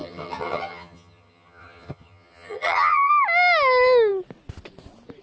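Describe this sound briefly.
A girl's voice.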